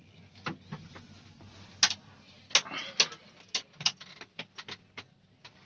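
Irregular sharp mechanical clicks and knocks, about a dozen, loudest and most frequent between two and four seconds in, over a faint steady low hum.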